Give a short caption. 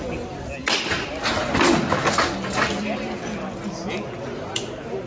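A man shouts a short, sharp command.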